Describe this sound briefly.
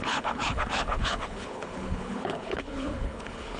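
Honey bees buzzing around an open hive: a steady, wavering hum of many bees in the air, the colony disturbed by the hive being opened for inspection.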